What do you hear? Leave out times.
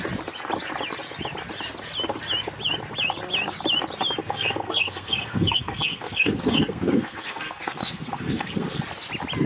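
Ducklings peeping.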